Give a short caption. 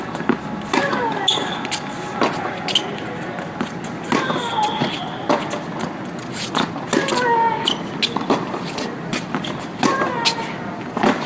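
Tennis balls struck by rackets and bouncing on a hard court in a baseline rally.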